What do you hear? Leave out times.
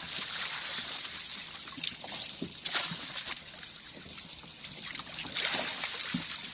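Water sloshing and splashing as a person wades chest-deep inside a bamboo-screen fish trap, working a hand net through the water, with short sharp splashes scattered through.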